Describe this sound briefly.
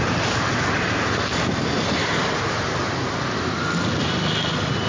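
Motor scooter running steadily at riding speed, with wind and road noise on the rider's microphone and passing traffic.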